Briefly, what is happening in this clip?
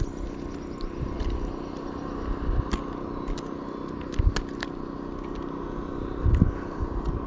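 A steady motor hum under low gusts of wind buffeting the microphone, with scattered light clicks as a caught crappie is unhooked by hand.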